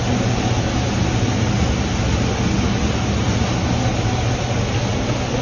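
Steady machine hum with a low drone and an even rushing noise over it, unchanging throughout.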